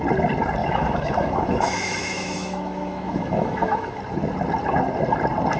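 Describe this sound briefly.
Scuba diver breathing through a regulator underwater.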